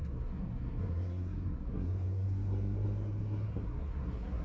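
Datsun 240Z's inline-six engine, on Weber carburettors, running under way at a steady note. The note dips briefly twice in the first two seconds, then holds.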